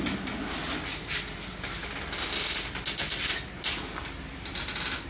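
Handling noise from clothing rustling and a body shifting on a padded treatment table, with a quick run of small clicks and taps and one sharp click about three and a half seconds in.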